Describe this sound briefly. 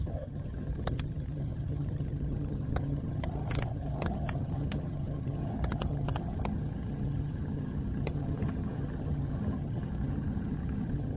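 Indoor go-kart engine heard from an onboard camera on the kart, running under throttle, its pitch rising and falling through the corners over a heavy rumble. Occasional sharp knocks come through now and then.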